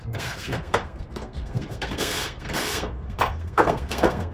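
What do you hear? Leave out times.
Irregular metallic knocks and clanks of tools and parts as the underside of a car on a workshop lift is being taken apart.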